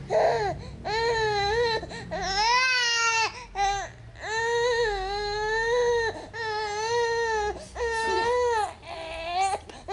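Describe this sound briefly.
Baby crying.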